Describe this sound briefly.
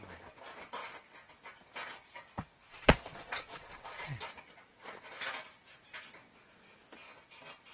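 Roundhouse kicks landing on a hanging heavy punching bag.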